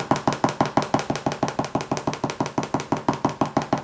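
Kneaded eraser rubbed quickly back and forth over grey card to lift pencil graphite: a rapid, even scrubbing of about eight strokes a second.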